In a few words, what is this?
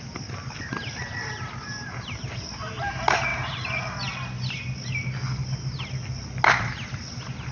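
hand clap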